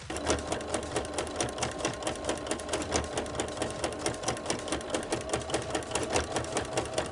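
Baby Lock sewing machine stitching fast with a ruffling foot attached, a rapid, even clatter of needle and foot mechanism over a motor hum, set to fold one pleat every 12 stitches. It starts up a moment in.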